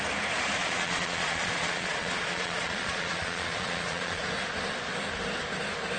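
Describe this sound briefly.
Lionel O-gauge model steam locomotive and freight cars running along the track close by.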